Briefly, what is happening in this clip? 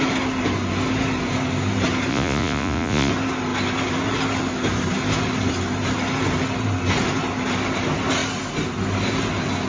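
Railway track tamper running steadily on the line, with a continuous machine drone and repeated metallic clanks.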